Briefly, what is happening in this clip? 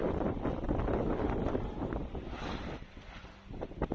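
Race car engines revving hard on a dirt rally sprint track, their pitch climbing and dropping again and again through the gears.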